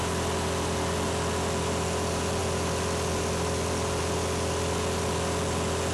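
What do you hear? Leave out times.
Light aircraft's piston engine and propeller, heard inside the cabin: a loud, steady drone over a wash of rushing air.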